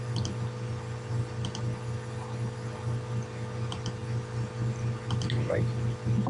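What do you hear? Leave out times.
Computer mouse button clicks, scattered and irregular, some in quick pairs, over a steady low electrical hum.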